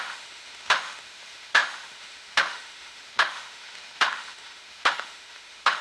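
Hammer blows on a wooden fence rail: eight even strikes, a little under a second apart.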